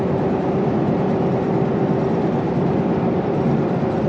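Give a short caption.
Inside a 2012 Gillig BRT hybrid bus cruising at freeway speed: the steady drone of its Cummins ISB6.7 diesel and Allison hybrid drive mixed with tyre and road noise.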